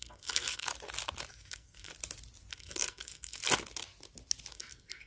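Plastic wrapper of a Topps 2020 Series 1 baseball card pack crinkling and tearing as it is opened by hand, in a run of short rustles that dies away shortly before the end.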